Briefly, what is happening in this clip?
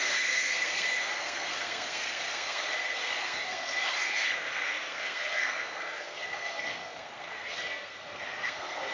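Homemade turbojet engines of jet drag karts going to full power and launching.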